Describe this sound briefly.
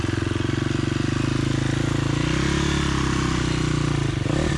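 Enduro dirt bike engine close to the microphone, running at a steady pitch.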